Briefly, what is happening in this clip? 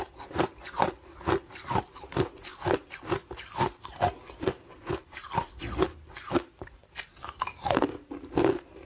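Hard ice cubes coated in matcha green tea powder being bitten and chewed.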